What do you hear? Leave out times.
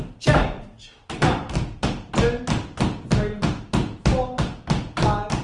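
Shoes tapping on a hardwood floor as several dancers practise tap triplets, three quick taps to each beat, in a fast even rhythm.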